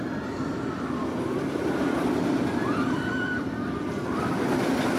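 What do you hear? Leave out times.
Joker's Jinx steel roller coaster train running along its track overhead.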